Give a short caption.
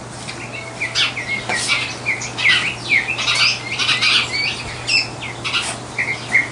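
Small birds chirping in quick repeated short notes over a steady low hum. A few brief rustles and scuffs come from a small dog ripping into a dog bed and shaking its polyester stuffing.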